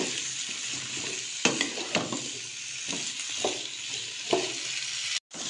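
Raw potato sticks sizzling in hot oil in a karahi, with a spatula stirring them and knocking against the pan about once a second. The sound cuts out for an instant near the end.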